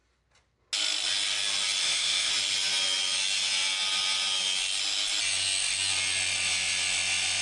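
Corded angle grinder running at full speed, its disc cutting metal and throwing sparks: a steady whine over a rasping hiss that starts abruptly about half a second in.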